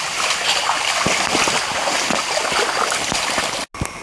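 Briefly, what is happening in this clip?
Feet wading and splashing through a shallow, running creek, with many small splashes over the flowing water.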